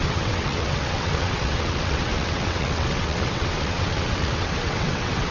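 Waterfall: a steady, even rush of falling water with no breaks or changes.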